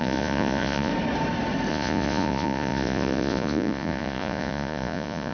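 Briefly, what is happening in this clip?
Two-car Tatra T3 tram set passing close by, its wheels rumbling and clacking over the rails, loudest as it goes past. A thin high-pitched tone rings over the rumble at times.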